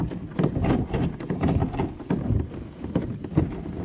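Loaded kayak being hauled over a gravel road strewn with dry leaves: an irregular run of crunches, knocks and rattles with a low rumble as it jolts along.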